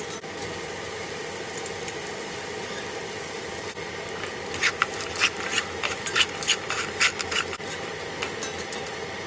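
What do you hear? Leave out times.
Wooden spatula stirring and scraping dried anchovies and pecans in a frying pan, a busy stream of small clicks and rustles over a steady background hiss.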